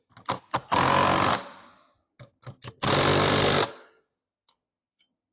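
Cordless impact wrench hammering nuts down onto the bolts of a Hutchinson beadlock rim: a few short trigger blips, then two bursts of rapid hammering of just under a second each, about two seconds apart. The nuts are being run down evenly around the ring to pull the beadlock down before final torquing.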